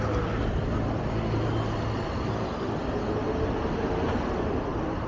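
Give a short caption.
Steady road traffic noise: car engines and tyres running past close by.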